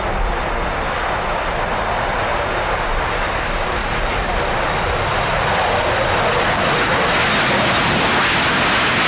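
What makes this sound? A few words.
jet engine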